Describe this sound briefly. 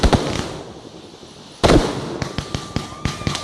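Aerial fireworks display: a dense, continuous barrage of shell bursts and rapid crackling bangs.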